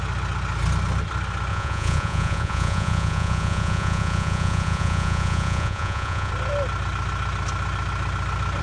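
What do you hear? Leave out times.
John Deere 310G backhoe's four-cylinder diesel engine idling steadily, with a few brief knocks.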